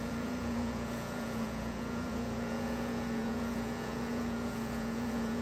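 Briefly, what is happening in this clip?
Trailer-mounted leaf vacuum running steadily as it sucks up leaves through its wide intake hose, a constant loud hum at one unchanging pitch over a rushing noise.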